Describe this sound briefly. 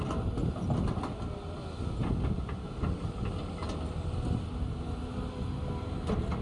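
Cat 320 hydraulic excavator working: its diesel engine and hydraulics run steadily under load while the steel bucket digs through dirt and stones, with a few sharp knocks and scrapes from the bucket on rock.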